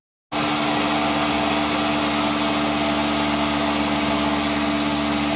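Glass-jar countertop blender running at one steady speed, blending a pink drink: a constant motor hum under a loud whir. It cuts in suddenly about half a second in and holds without change.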